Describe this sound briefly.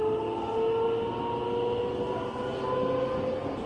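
Nagoya Municipal Subway N3000 series train heard from inside the car as it slows for a station stop: the traction inverter and motors give a whine of several tones that glide slowly upward, over steady rolling noise.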